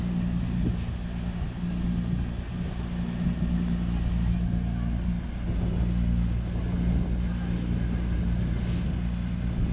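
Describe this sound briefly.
Motorboat engine running at a steady speed, a low even hum with wind noise over it.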